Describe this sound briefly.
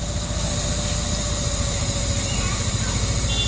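Steady outdoor background: a high drone of insects over a low rumble.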